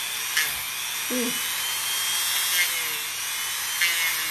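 Handheld electric rotary tool whining as its bit grinds down a toenail; the pitch sags and recovers several times as the bit is pressed to the nail, with a few sharp clicks.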